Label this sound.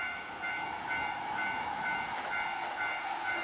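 train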